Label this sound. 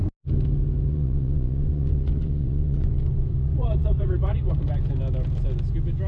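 car engine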